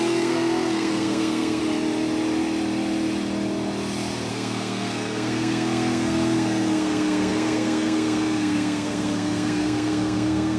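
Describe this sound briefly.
Big-block Chevy V8 in a mud truck revving hard and held at high revs as its tyres churn through deep mud, the truck nearly stuck.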